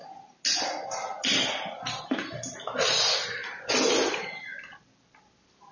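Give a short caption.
A person eating pieces of hei-yai fruit dressed with salt and chilli powder.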